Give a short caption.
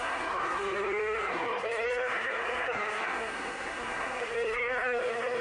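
BMW sportbike's engine heard from a distance, accelerating hard and climbing in pitch through the gears.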